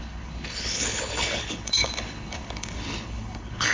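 A metal fork clinks once, sharply, against a ceramic bowl of ramen about halfway through, with a brief ring. Around it are soft breathy sounds, including a sharp breath out near the end as she reacts to the spicy heat.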